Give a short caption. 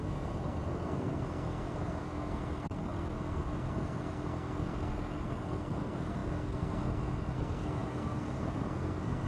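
KTM 125 Duke's single-cylinder 125 cc engine running at a steady cruise, its note holding even, under heavy wind rush over the microphone.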